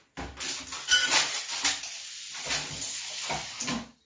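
Kitchen tap running water into the sink, turned on about half a second in and shut off abruptly just after four seconds.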